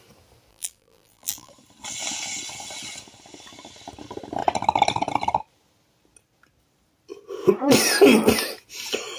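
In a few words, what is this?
cough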